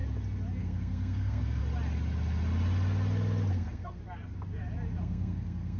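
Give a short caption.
Rock-crawler buggy's engine revving in repeated surges as it climbs a rock ledge, the pitch rising and falling with the throttle and dropping off briefly a few times between pushes.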